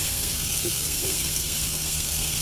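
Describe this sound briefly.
Food sizzling on a grill: a steady, even hiss with no breaks.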